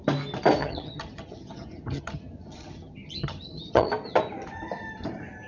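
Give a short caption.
Scattered sharp knocks and taps of building work on timber stair formwork and steel rebar.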